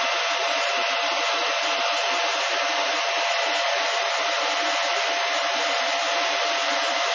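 Cooling fans of a Silver Fish 28MH Litecoin ASIC miner running flat out under mining load: a steady, loud rushing noise with a faint steady whine of a few tones in it.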